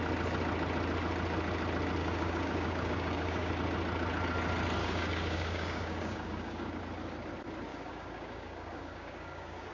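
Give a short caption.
Farm tractor engine running steadily at an even speed.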